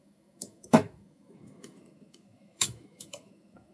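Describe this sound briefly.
Battery spot welder firing through hand-held pen probes onto a 0.2 mm pure nickel strip laid over the pack's existing nickel plate, on a strong double-pulse setting.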